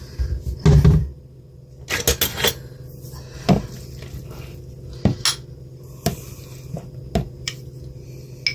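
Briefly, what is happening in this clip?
Dishes and cutlery clinking and knocking as food is served onto a plate and into a bowl.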